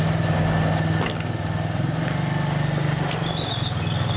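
Quad bike engine running steadily at low revs as the bike tows a small trailer slowly across a yard.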